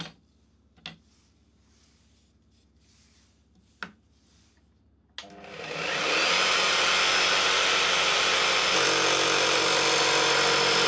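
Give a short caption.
A few light knocks of wood on the bench.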